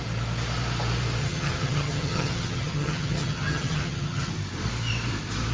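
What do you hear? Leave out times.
A heavy engine running steadily with a deep hum.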